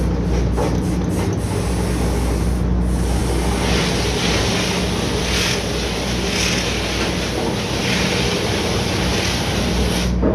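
Oil-well drilling rig machinery running steadily on the rig floor, a constant low engine drone under a loud mechanical din. A few sharp knocks come in the first second and a half, and bursts of hissing come about four to seven seconds in.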